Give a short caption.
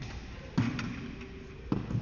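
Sharp knocks.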